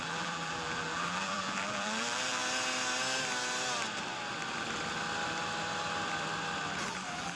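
Snowmobile engine running under way. Its revs climb about two seconds in and waver, then hold steady, and drop briefly near the end, over a steady rushing hiss.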